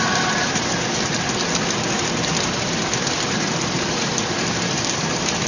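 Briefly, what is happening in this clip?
Model railroad freight cars rolling along the track: a steady hiss of small wheels with many light clicks over the rail joints.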